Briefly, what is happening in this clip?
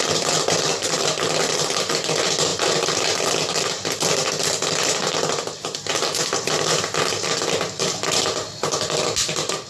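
Popcorn kernels popping fast in the stirred, gas-heated kettle of a popcorn machine, a dense continuous crackle of pops.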